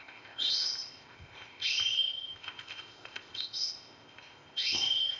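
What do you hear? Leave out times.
Goldfinch hybrid (mule) calling from its cage.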